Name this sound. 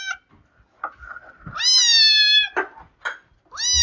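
cat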